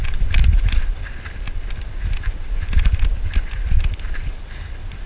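Mountain bike rolling down dirt singletrack, with irregular clicks and knocks of the chain and frame rattling over roots and bumps over a low rumble of tyres and wind on the helmet camera.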